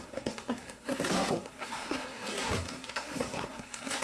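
A shipping package being opened and handled by hand: scattered knocks, scrapes and rustles of the packaging, with one louder knock a little over a second in.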